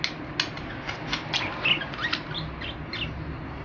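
Budgerigars chattering: a quick run of short clicks and chirps mixed with little rising and falling squeaks. They stop about three seconds in, and a steady low hum runs underneath.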